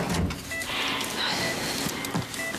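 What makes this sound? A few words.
ventilator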